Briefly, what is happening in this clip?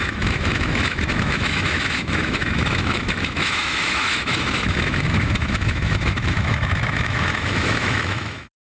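Freefall wind rushing over a skydiver's body-worn camera microphone.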